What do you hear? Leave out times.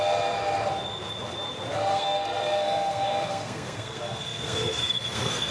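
HO-scale model steam locomotive's sound-system whistle blowing three long blasts, over the continuous rumble and clatter of the model train rolling past.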